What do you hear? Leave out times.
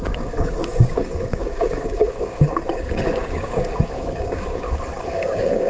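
Water sloshing and gurgling around the camera while swimming.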